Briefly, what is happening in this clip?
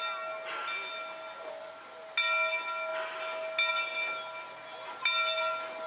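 Steam locomotive Polson Logging Co. No. 70 moving slowly past, steam hissing with steady whistling tones and a repeating chuff-like rhythm, getting louder as it comes close.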